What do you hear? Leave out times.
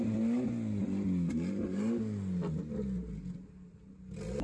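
Turbocharged mid-mounted Honda F20B four-cylinder in a CRX idling steadily.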